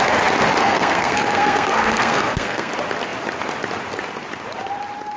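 Concert-hall audience applauding, the clapping thinning and fading away over the second half. A single thump about halfway through, and a faint steady high tone near the end.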